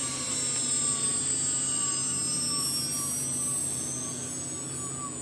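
Three-phase woodworking CNC spindle motor (2.2 kW, 24,000 rpm, 400 Hz) winding down on its inverter's deceleration ramp after being stopped, a high whine falling slowly in pitch over a steady low hum.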